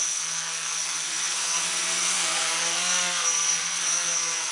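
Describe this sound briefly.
A large tricopter's three DT750 brushless motors spinning 10x4.7 slow-flyer propellers in flight: a whirring buzz of several tones that waver up and down together as the motor speeds change.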